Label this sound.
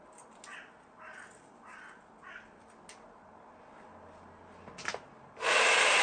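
hair dryer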